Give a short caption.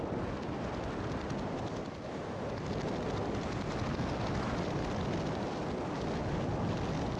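Steady rush of wind buffeting the microphone from fast airflow during a jump's descent.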